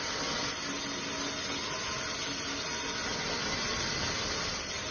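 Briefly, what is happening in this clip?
Large vertical band saw ripping lengthwise through a thick block of koroi wood: a steady cutting hiss with a high whine on top that holds at one level throughout.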